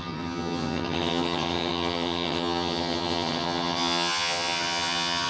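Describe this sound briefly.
Engine of a radio-controlled scale Pilatus PC-21 model running up for takeoff.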